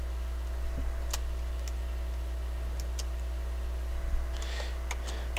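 A few scattered computer mouse and keyboard clicks over a steady low hum.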